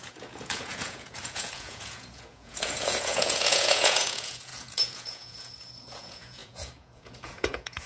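Small metal screws and nuts clinking and rattling inside a plastic hardware bag as it is handled, with a louder stretch of rattling and crinkling about two and a half seconds in, lasting a second and a half.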